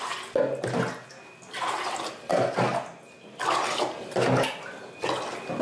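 Water being scooped from an aluminium stockpot with a plastic measuring jug and poured into a cloth-lined pot, over and over, with splashing. Each scoop opens with a sharp knock of the jug against the pot, about four times.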